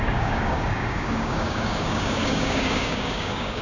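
A steady rushing noise, slowly fading out.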